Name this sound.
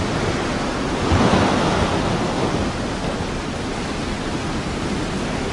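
noise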